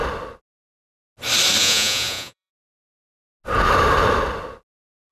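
A person breathing audibly in a slow, even rhythm for the crunch: separate in- and out-breaths about a second long each, with silence between them, alternating between a lower, open-mouthed 'haa' and a thinner, hissier breath.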